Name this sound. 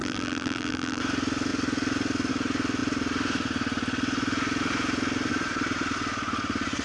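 ATV engine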